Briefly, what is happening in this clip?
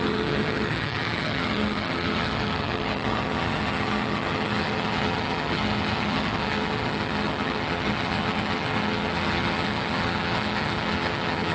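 Rans S-12 Airaile ultralight's engine and propeller at takeoff power, a loud, steady drone that holds nearly one pitch through the takeoff roll and lift-off, heard from inside the open cockpit.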